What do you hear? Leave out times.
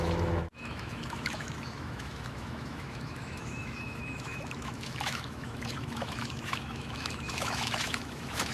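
Small waves lapping at a lake shore, with scattered light clicks and taps.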